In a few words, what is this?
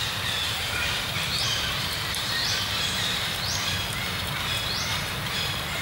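animal call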